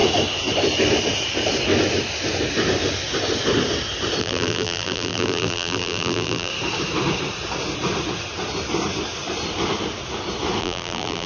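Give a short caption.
Recorded steam-hauled goods train.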